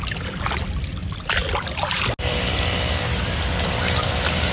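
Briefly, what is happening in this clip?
Wooden paddles dipping and splashing as a canoe is paddled across calm water, in a few separate strokes.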